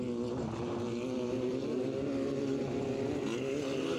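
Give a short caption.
1600cc off-road race buggy engines racing, several at once, their pitch rising and falling as they rev through the corners.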